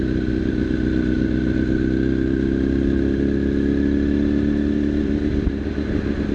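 Motorcycle engine running steadily as the bike rides slowly along a road, with a small dip in level about five and a half seconds in.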